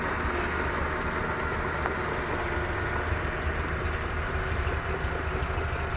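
Hino Dutro dump truck's diesel engine running steadily at a low, even speed.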